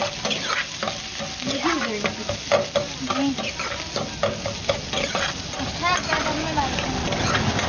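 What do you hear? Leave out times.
Metal ladle stirring and scraping vegetables in a steel wok, clicking against the pan over a steady sizzle of frying oil.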